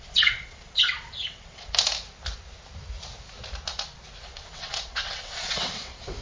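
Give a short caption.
Budgerigar chirping over and over.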